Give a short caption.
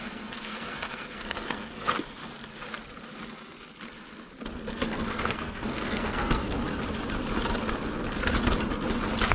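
Mountain bike riding over rocky, gravelly singletrack: a steady crunch and rattle of tyres and bike over loose grit, with frequent sharp knocks as the wheels hit rocks.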